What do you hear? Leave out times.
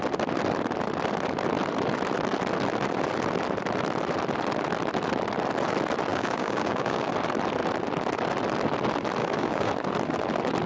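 Steady rushing noise heard from inside a moving car, with a dense fine crackle all through and no let-up.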